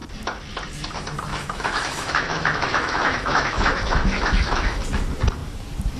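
Applause: a few separate claps at first, filling in to dense clapping in the middle and dying away near the end.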